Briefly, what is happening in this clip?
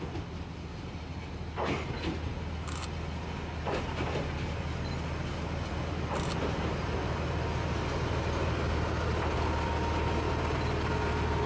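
Nagara 300-type diesel railcar pulling into the station, its engine growing louder as it approaches.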